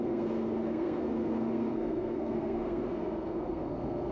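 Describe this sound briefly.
Singapore MRT Downtown Line train heard from inside the carriage while running through the tunnel between stations: a steady loud rumble of wheels on rail and car body.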